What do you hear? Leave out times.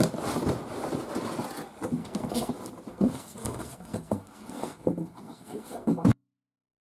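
Cardboard box and packaging being handled: rustling, scraping and knocks as items are lifted out of the shipping carton.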